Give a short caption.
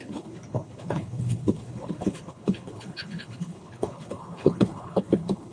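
Small black-capped tit pecking at a mesh suet bag close to the microphone.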